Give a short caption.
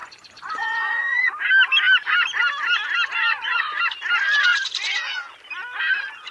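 A flock of birds calling, many short calls overlapping in a dense chorus.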